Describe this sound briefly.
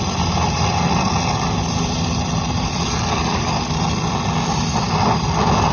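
Brazing torch flame hissing steadily against a copper joint, heating it to unsweat a liquid line filter drier.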